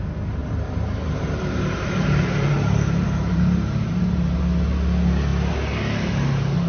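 A low, steady rumble that grows louder about one and a half seconds in and eases near the end.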